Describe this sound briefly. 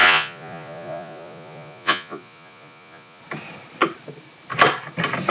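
Small plywood cutting-board tray run in and out on metal drawer slides: a light rolling rattle with several sharp metallic clacks as the slides hit their stops.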